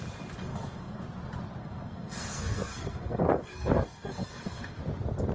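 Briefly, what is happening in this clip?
Alco S-1 switcher locomotive's diesel engine running as it creeps along the track.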